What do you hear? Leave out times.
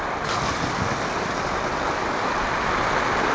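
Steady rushing roar of a waterfall; its tone changes abruptly a few times.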